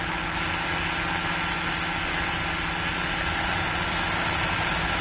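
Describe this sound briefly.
Ultralight trike's engine running steadily in flight, its drone mixed with wind rushing over the microphone.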